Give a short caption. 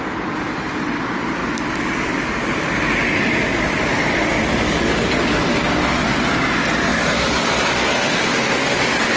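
Steady road traffic: a continuous hum of passing cars that slowly grows louder.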